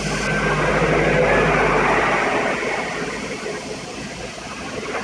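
Waterfall water rushing over rock: a steady hiss, loudest in the first couple of seconds with a low rumble under it, then easing, and dropping lower a little before the end.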